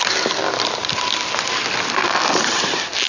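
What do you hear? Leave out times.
Thin plastic protective film being peeled off a stainless steel reflector panel, crinkling with many small crackles.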